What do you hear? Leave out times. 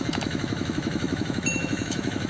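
Rice combine harvester's engine running with a fast, even chugging.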